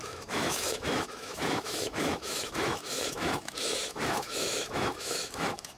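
A knife sawing back and forth through a grilled king oyster mushroom: about a dozen short, even rasping strokes, roughly two a second.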